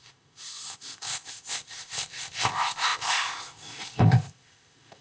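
A chef's knife sawing back and forth through a cooked pork saucisson in a series of scratchy strokes, the blade rasping on the wooden cutting board. It ends in one sharp knock on the board about four seconds in.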